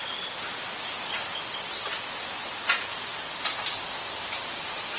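A few light, irregular metallic clicks and ticks as a wing nut on the roof rack's solar panel mount is worked loose by hand. The sharpest click comes about three seconds in.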